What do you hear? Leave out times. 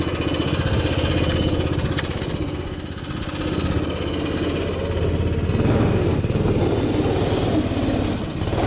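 Arctic Cat 120 youth snowmobile's small engine running steadily under way.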